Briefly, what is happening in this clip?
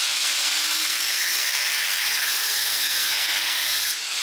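Angle grinder with a cut-off disc cutting into a short length of 42 mm water pipe clamped in a vise, trimming a cut for an exhaust manifold collector.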